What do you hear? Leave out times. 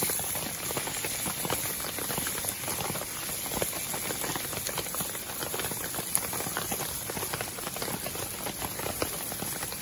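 Steady patter of rain mixed with food sizzling in a frying pan over a wood campfire.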